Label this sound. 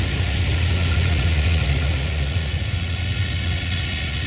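dog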